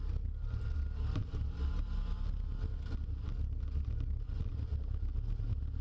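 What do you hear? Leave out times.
Speedway derby car's engine running hard, heard from inside the car, under a heavy low rumble.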